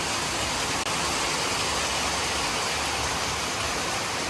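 Heavy tropical rain pouring down steadily as a dense, loud hiss.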